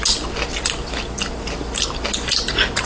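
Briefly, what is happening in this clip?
Two people biting into sweet apple-flavored pickle slices and chewing them close to the microphone.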